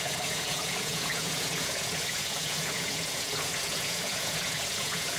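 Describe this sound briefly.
Faucet running hard into a plastic utility sink, the water splashing over a vacuum cleaner's plastic dust canister as it is rinsed by hand.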